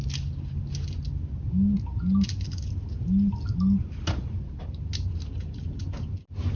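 Small clicks and scrapes of wires being pushed into a plastic terminal connector and a screwdriver working its terminal screws, over a steady low hum. Four short low blips come around the middle.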